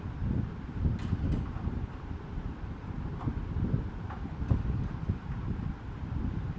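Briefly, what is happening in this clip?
Steady low rumbling background noise, with a few sharp light clicks scattered through it as a screwdriver works on the metal burner fittings of a gas hob.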